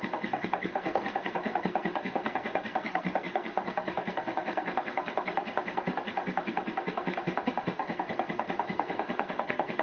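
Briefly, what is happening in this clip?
Steady buzzing drone from the speaker of an old Zenith colour TV, with a fast, even pulse and unchanging pitch.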